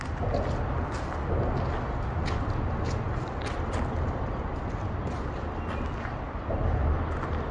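Footsteps on rough outdoor ground, heard as scattered short clicks and scuffs, over a low rumble on the microphone.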